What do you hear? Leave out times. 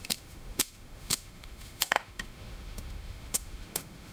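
Small hatchet chopping at a wooden stick.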